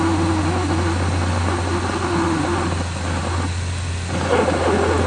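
Live-steam locomotive No. 7 standing in steam: a steady hiss of steam with a wavering hum underneath, briefly dropping a little past halfway before picking up again.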